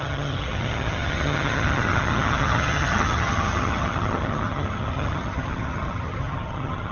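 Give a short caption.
A motor vehicle driving past on the street.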